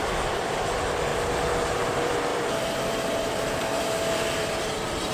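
Fendt tractor running steadily as it pulls a White corn planter across the field: an even rush of noise with a faint steady whine.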